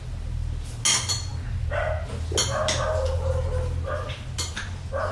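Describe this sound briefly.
Two serving spoons tossing a corn salad dressed with cream in a glass bowl.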